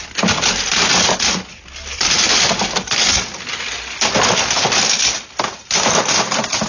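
Loose scrap circuit boards clattering against each other and their tubs as they are handled and tipped about, in several bursts of rapid rattling with short pauses between.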